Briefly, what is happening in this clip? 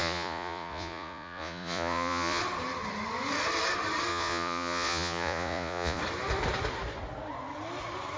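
Two drift cars sliding in tandem, their engines revving up and down over and over under hard throttle, with tyres squealing and spinning through clouds of tyre smoke.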